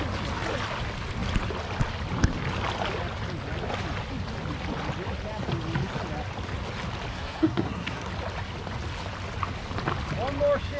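Dragon boat paddles stroking through calm water at an easy pace, under a steady rush of wind on the microphone, with a few sharp knocks and faint voices from the crew.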